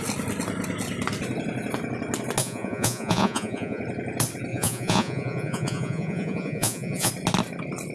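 Sledgehammer blows on a tong-held set tool resting on a hot iron spade blade on the anvil, as the blade is forged. The metallic clanks come in three quick groups of three.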